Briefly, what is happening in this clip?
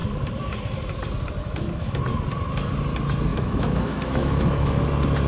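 Motorcycle engine running under way.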